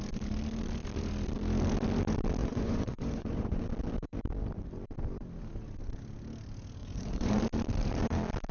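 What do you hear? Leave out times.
Quad bike (ATV) engine running under way, heard loud and close with wind buffeting the microphone.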